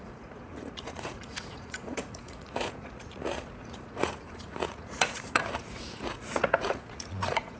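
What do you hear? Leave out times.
People eating at a table: chewing and crunching, with irregular clicks and clinks of spoons and chopsticks against bowls and dishes.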